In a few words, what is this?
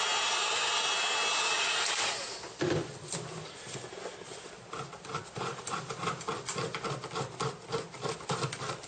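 heat gun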